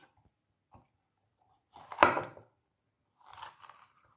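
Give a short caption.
Chef's knife cutting a red bell pepper on a wooden cutting board: irregular knocks of the blade against the board, some much louder than others, with short quiet gaps between cuts.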